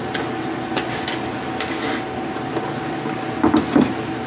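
Plastic housing of a disassembled ultrasonic cleaner being handled on a workbench: a few light clicks, then about three sharper knocks close together near the end, over a steady low hum.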